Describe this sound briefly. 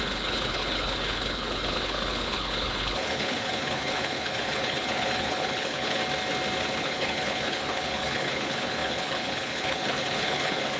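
Produce conveyor line running: a loud, steady mechanical whir with a constant motor whine.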